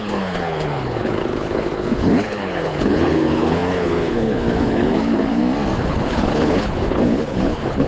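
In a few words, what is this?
motorcycle engine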